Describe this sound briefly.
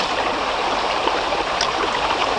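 Steady running water pouring from pipes into wooden hatchery troughs, with scattered small splashes and ticks.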